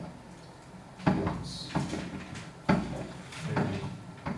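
A few dull knocks and bumps, the two strongest about one and a half seconds apart, with low room noise between them.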